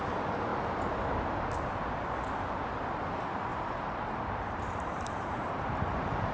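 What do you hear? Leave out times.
Steady roar of traffic tyres and engines on the A40 dual carriageway overhead, heard from underneath the concrete viaduct.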